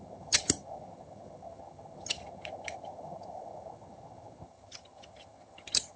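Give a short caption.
Sharp plastic clicks of small lip gloss tubes and their caps being handled and pulled open, about eight or nine clicks with several in quick pairs.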